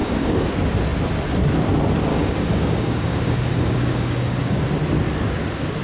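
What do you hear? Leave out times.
Steady rain falling during a thunderstorm.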